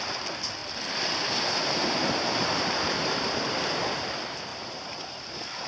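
Water washing and lapping around small sailing dinghies, with wind on the microphone and a steady high hiss over it.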